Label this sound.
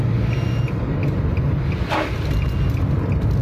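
car interior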